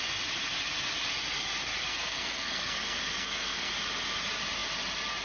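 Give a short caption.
Air-conditioning unit and blower fan of a Prevost H3-45 coach running steadily: a whirring hiss with a faint whine over a low, even hum.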